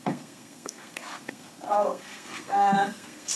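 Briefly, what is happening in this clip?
Soft, hushed voice.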